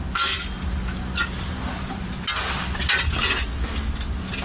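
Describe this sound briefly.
Metal hand tools clinking against engine parts during work in an engine bay: a few scattered sharp clinks.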